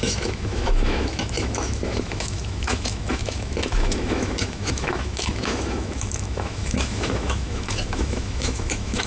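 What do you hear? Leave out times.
A person biting and chewing khaman dhokla, with many short, irregular mouth clicks throughout.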